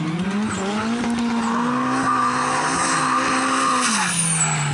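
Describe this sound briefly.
Two drift cars sliding in tandem, their engines revving high, the pitch swinging up and down, with tyre squeal as they slide sideways.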